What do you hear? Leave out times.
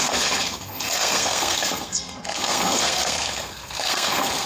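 Sawmill saw cutting through a trembesi (rain tree) log.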